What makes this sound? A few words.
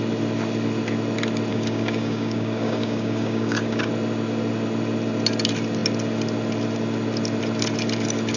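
fuel injector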